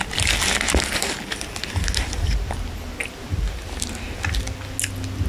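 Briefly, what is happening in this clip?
Dry cornstarch crunching and squeaking close to the microphone.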